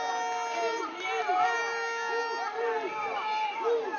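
A woman's loud voice drawn out into two long held notes, as if chanting or calling out, with other voices of the crowd around it.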